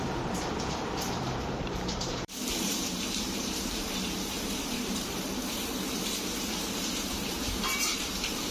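Steady background hiss with a few faint clinks; the sound drops out for a moment about two and a half seconds in and then resumes.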